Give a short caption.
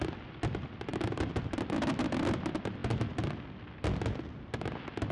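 Fireworks going off.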